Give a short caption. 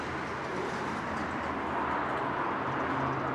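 ALF-class diesel-electric locomotives running light toward the listener. A steady low engine drone.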